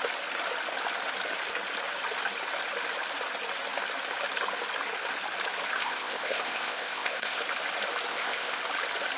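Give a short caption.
River water rushing over a wide, low waterfall, a steady even hiss without change.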